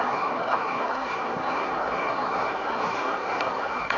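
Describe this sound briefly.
Crickets chirping in a steady, even pulse.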